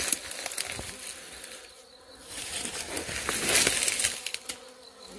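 Wild honey bees buzzing around a swarm-trap box, a swarm that has just moved in. A few light clicks and rustles sound over the buzzing.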